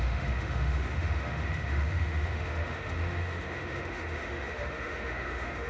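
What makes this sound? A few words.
model train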